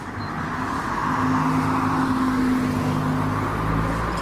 Contención Island Day 43 outer west - Walking to the sounds of Contención Island Day 43 Tuesday February 16th
The Drive Westfield Drive Oakfield Road Kenton Road Elmfield Road
The road bounded
by utility services roadworks
traffic stops and starts
A boy on his bike
pedalling in his superhero wellies
A man walks with two poles
a woman runs by